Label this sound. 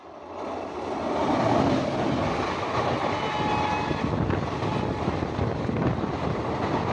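passing train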